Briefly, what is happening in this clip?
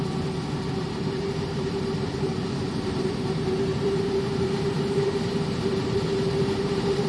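Claas Jaguar 990 Terra Trac forage harvester chopping maize: a steady whine over the deep drone of engines, mixed with a tractor pulling a silage trailer alongside. It grows gradually louder as the machines approach.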